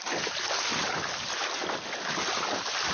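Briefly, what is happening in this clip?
Water splashing and sloshing against the hull of a sailboat under way in choppy sea, with wind on the microphone.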